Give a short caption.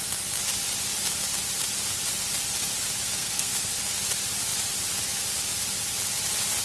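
Steady hiss with a low, even drone from the Cessna's piston engine at low taxi power, heard through the cockpit intercom.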